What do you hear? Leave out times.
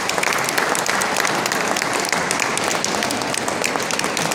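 Audience applauding: many hands clapping in a large sports hall, dense and steady throughout.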